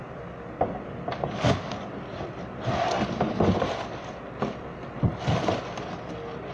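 Handling noise from things being moved about close to the microphone: irregular scrapes, rustles and knocks, the loudest knock a little under three and a half seconds in.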